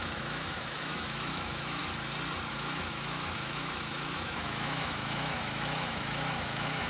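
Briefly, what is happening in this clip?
Pressure washer running steadily while its jet sprays degreased engine parts, an AC compressor and brackets, clean.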